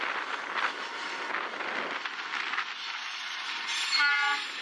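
Train of NSW 49 class diesel locomotives and grain hopper wagons rolling past, with wind buffeting the microphone. About four seconds in, a short horn blast of about half a second sounds.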